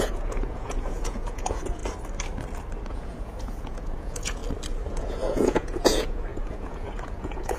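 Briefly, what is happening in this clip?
Close-miked eating of potato starch noodles in spicy broth: wet chewing and mouth clicks.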